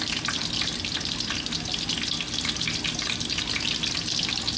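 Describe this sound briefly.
Floured chicken drumsticks shallow-frying in hot oil in a stainless steel pan: a steady sizzle and crackle throughout, with a few louder clicks.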